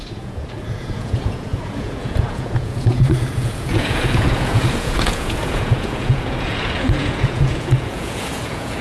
Der Mehlplatz liegt mitten in der Grazer Innenstadt zwischen Färberplatz und Glockenspielplatz. Es gibt mehrere Passagen zur Herrengasse, sowie zum Dom von Graz
Graz, Österreich, 8 January 2016